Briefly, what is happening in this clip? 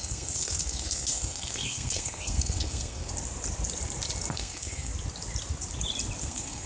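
Sliced onions and green chillies frying in hot oil in a kadai, sizzling with scattered crackles.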